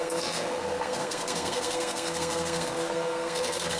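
A pencil rubbing on paper in quick, fine strokes as a small area of a colouring page is shaded in. It is faint, a little stronger near the end.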